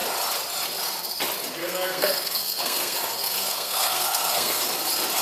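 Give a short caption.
Hand chain of a manual chain hoist rattling and clinking steadily as it is pulled hand over hand, hoisting a heavy load.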